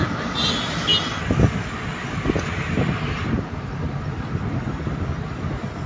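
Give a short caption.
Steady road and engine noise heard inside a moving car at highway speed.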